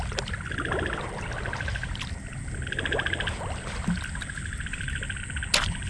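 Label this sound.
frog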